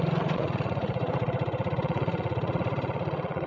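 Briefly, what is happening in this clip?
Motorbike engine running at a steady, even speed while riding over a rough gravel road, with scattered knocks and rattles from the bumps.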